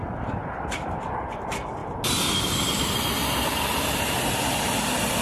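Steady aircraft engine noise on an airfield flight line, an even rushing sound with a few clicks early on. About one and a half seconds in it jumps louder and brighter.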